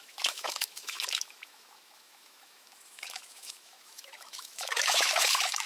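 Water splashing and trickling as a crucian carp is pulled out of the shallows on a handline, with a louder burst of splashing about four and a half seconds in.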